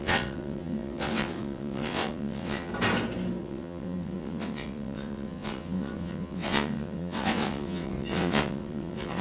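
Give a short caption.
A hammer striking 5/8-inch steel plate to knock freshly plasma-cut parts loose from the sheet. It lands a dozen or so sharp, irregularly spaced metallic blows over a steady machine hum.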